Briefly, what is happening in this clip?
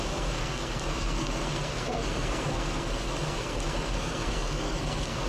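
Car driving on a wet road in the rain, heard from inside the cabin through a dashcam's built-in microphone: a steady low engine and tyre rumble with the hiss of rain and spray.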